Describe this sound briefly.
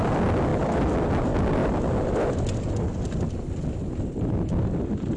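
Loud wind buffeting the microphone of a camera riding on a mountain bike at downhill speed, mixed with the clatter and rattle of the bike running over a rough gravel trail.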